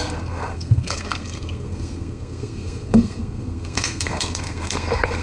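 A short trickle of water into a plastic measuring cup that fades out within the first second, followed by scattered light clicks and knocks of plastic being handled, with one louder knock about three seconds in and a run of small clicks near the end.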